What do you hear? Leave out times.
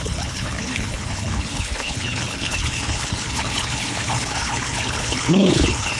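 Small waterfall trickling and splashing over rocks into a stream pool, a steady flow of water.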